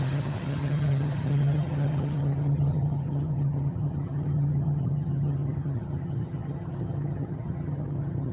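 Low, steady engine drone over a rumble, growing louder about half a second in and dropping away abruptly about five seconds in.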